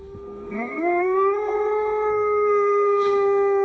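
A dog howling: one long howl that rises about a second in and then holds steady, over another steady tone that is already sounding.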